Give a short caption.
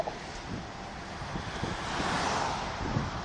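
Wind buffeting a phone's microphone, rising and falling in gusts.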